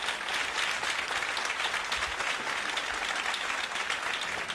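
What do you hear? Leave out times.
Audience applauding.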